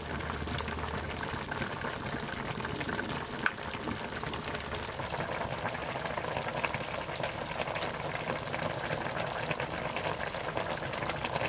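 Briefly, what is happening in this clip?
Sliced wild mushrooms sizzling steadily as they fry in a kadai over a wood fire.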